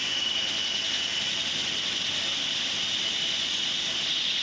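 Small CNC lathe turning a metal part, its spindle and chuck spinning as the tool cuts and throws off chips. Steady machine noise with a constant high whine.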